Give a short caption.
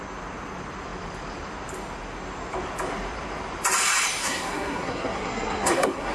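Class 66 diesel-electric freight locomotive approaching with a container train, its engine rumble growing louder as it nears.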